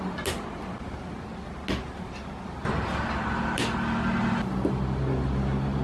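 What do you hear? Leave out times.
Plastic LEGO pieces clicking as they are snapped together by hand.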